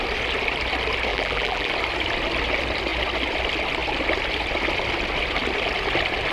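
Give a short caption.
Small stream running steadily, an even rushing trickle of water splashing over stones.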